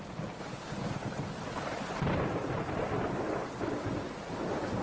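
Thunderstorm recording: steady heavy rain with thunder rumbling underneath, swelling louder about two seconds in.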